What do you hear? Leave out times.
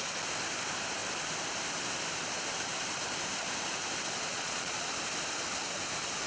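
Partly frozen waterfall, water pouring down icy rock ledges in a steady, even rush.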